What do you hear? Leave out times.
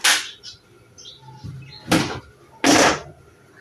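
Short scrapes and knocks of cooking work, about six in all.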